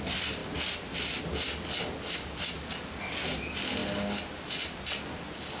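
RazoRock Black Hawk razor shaving stubble on the lathered neck: a quick series of short scraping strokes, about four a second, with a brief pause about three seconds in.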